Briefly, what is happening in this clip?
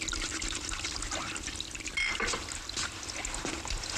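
Tap water running and trickling into a sink while hands are scrubbed, with a few scattered sharp knocks.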